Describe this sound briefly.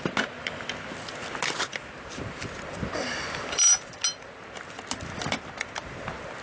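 Steel pry bar clinking and knocking against the sheet-steel body of a safe as it is worked into the top edge.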